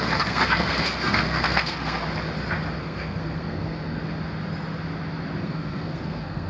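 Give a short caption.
Hitachi 250 long-front demolition excavator working, its engine running under clattering crashes of masonry and debris as the building is torn down.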